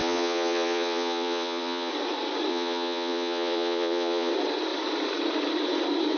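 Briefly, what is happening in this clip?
Street traffic: small motorcycle and motor-tricycle engines running on a wet road.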